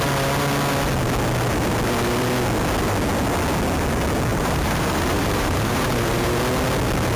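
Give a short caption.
Off-road race buggy engine heard from inside the open cockpit, its pitch climbing and dropping again and again as the driver works the throttle and gears, over a constant loud rushing noise.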